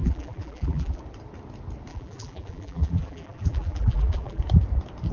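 Footsteps on a gravel path: a few soft, irregular thuds with faint small crunching clicks of the stones.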